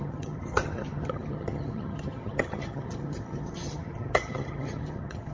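Pickleball paddles striking a plastic ball in a rally: three sharp pops with a short ring, about two seconds apart, over steady background noise.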